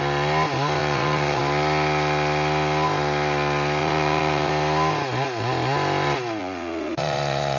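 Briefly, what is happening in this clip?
Small two-stroke gas chainsaw running at full throttle while cutting through an oak log.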